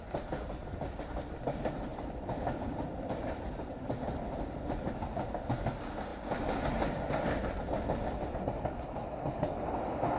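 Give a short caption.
Pakistan Railway passenger train running along the line, heard from on board.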